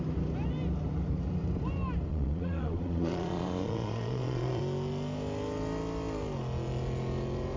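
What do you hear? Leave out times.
Supercharged V8 engines at wide-open throttle in a side-by-side roll race, heard from inside one of the cars.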